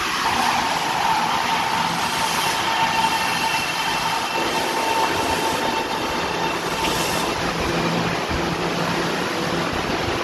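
Taiwan Railway electric multiple-unit train at a station platform, its electrical equipment giving a steady whine at one pitch over a low hum and general rumble. The whine fades out about three-quarters of the way through.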